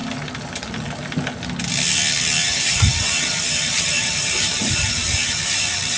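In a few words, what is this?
bicycle freehub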